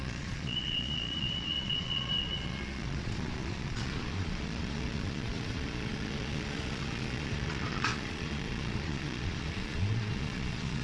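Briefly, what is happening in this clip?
BTS Skytrain EMU-A1 electric train departing a station platform.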